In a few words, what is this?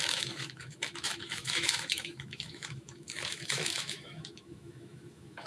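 piping bag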